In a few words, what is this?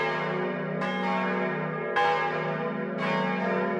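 church bells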